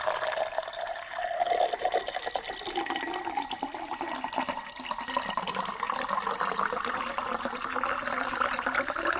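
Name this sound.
water noise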